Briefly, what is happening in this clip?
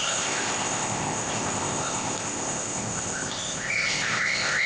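Steady rushing surf.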